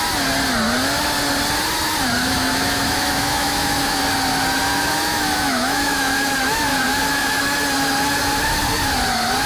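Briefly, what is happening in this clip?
FPV quadcopter's brushless motors and propellers whining, heard loud through its onboard camera.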